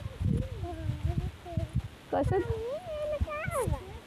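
Children's high-pitched voices calling faintly, in drawn-out, wavering calls, with low irregular thumps underneath.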